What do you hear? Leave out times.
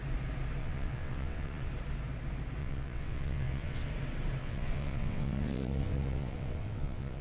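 Car cabin noise while driving: a steady engine and road rumble heard from inside the car.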